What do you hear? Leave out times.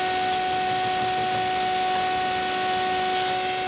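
A wide belt sander running with a steady rushing noise.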